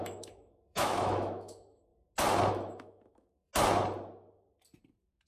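Smith & Wesson M&P Shield 45 pistol firing .45 ACP: three shots about a second and a half apart, each ringing out with a long echo in the indoor range. A shot fired just before is still dying away at the start, and a few faint clicks follow the last shot.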